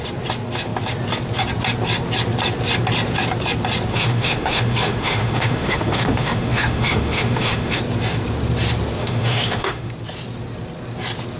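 Rhythmic light scraping clicks, about three or four a second, as the JTS Airacuda's valve assembly is worked back into its tube by hand. One louder click near the end, after which only a few scattered ticks follow.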